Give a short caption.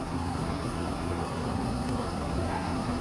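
Air-conditioning unit running steadily with a constant hum, loud enough to compete with a voice.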